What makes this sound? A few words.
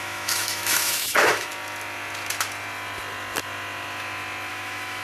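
appliance hum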